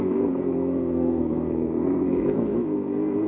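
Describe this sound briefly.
Enduro dirt bike engine heard up close from on the bike, its revs rising and falling over and over as it is ridden hard, with short knocks and rattles from the bike over rough ground.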